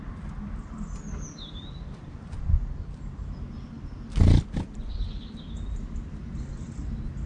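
Garden ambience with a few short, high wild-bird chirps and a brief falling whistle. A low thump comes about two and a half seconds in, and a loud, brief burst of noise about four and a half seconds in.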